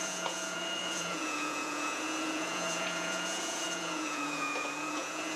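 Electric kitchen machine running its meat-grinder attachment, grinding fresh cilantro and parsley. A steady motor whine, its pitch dipping slightly twice.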